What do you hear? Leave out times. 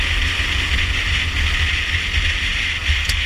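Rental kart driven at racing speed, heard from a camera mounted on the kart.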